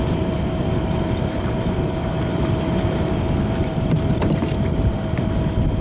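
Steady hum and hiss of a fishing boat at rest on the water, with a few faint steady tones and some soft clicks and knocks about four seconds in.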